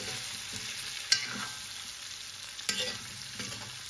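Cubes of arrowleaf elephant ear frying in oil in a metal wok, sizzling steadily while a metal spoon stirs and scrapes through them. The spoon knocks sharply against the pan twice, about one and a half seconds in and again about three seconds in.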